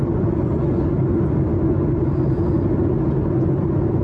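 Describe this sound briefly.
Steady cabin noise of a Boeing 737 MAX 8 in flight: the constant rumble of its CFM LEAP-1B engines and the airflow over the fuselage.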